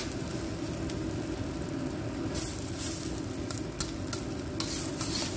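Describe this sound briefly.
Soaked raw rice stir-frying in oil in a wok with smashed ginger, garlic and lemongrass: steady sizzling, with frequent scrapes and clicks of a metal spatula against the pan as the rice is toasted before being cooked in stock.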